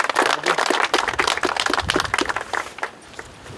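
A small group of people applauding, the clapping thinning out and dying away about two and a half seconds in.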